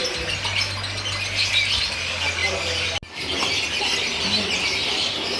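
Many caged lovebirds chattering together, a dense stream of short, high, shrill chirps and squawks with no pause. The sound drops out for an instant a little past halfway, then the chatter carries on.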